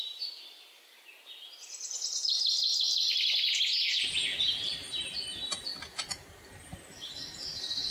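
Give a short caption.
Birds chirping and singing in repeated bright phrases.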